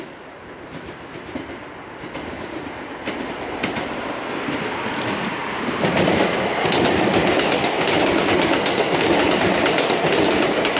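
JR West 227 series 'Urara' electric train approaching and passing close by, growing steadily louder for about six seconds, then running loud with rapid wheel clicks over rail joints as the cars go past.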